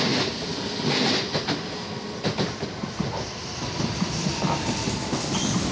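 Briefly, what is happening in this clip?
Electric commuter train pulling away: its traction motors whine in several tones that climb in pitch as it gathers speed.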